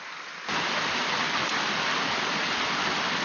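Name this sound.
creek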